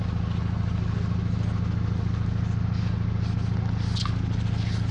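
High-frequency chest wall oscillation vest's air-pulse generator running during a cystic fibrosis airway-clearance treatment: a steady low hum with a rapid, even pulsing.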